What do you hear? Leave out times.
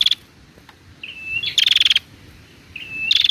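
Female prenjak calling persistently.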